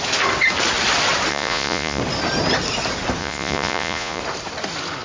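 Sea and wind ambience: a steady rush of water and wind with a few light knocks and a faint creak, slowly getting quieter toward the end.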